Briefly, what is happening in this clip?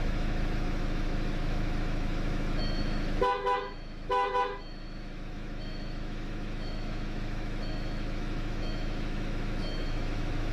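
Land Rover engine idling steadily.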